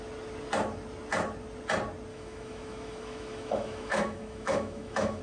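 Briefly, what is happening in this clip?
About ten sharp hammer taps, in loose groups of two or three, seating an aluminum workpiece down onto the parallels in a milling-machine vise. A steady hum runs underneath.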